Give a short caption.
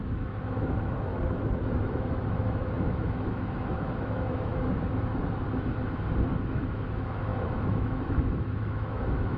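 A 4x4's engine idling steadily, with wind buffeting the microphone.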